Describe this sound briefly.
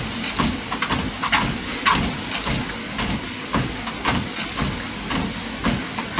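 Fitnord 200 home treadmill running steadily, its motor hum under regular footfalls on the moving belt.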